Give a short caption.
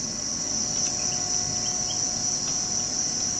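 Steady high-pitched chorus of insects, unbroken throughout, with a few faint short chirps scattered over it.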